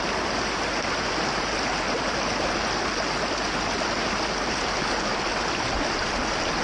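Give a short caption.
A small brook running over rocks.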